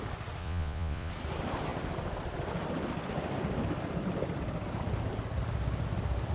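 Wind buffeting the microphone with a steady low rumble, over the wash of surf on a pebble shore.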